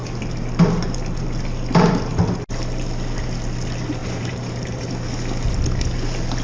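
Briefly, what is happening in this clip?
Hot brewing water trickling and running steadily over a low hum.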